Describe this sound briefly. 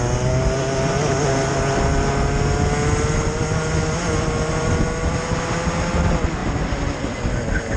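Onboard sound of a racing kart's two-stroke engine under load.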